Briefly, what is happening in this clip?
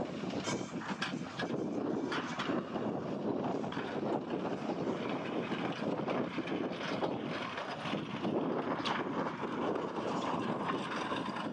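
Steady engine noise from vehicles working at the scene, mixed with wind on the microphone.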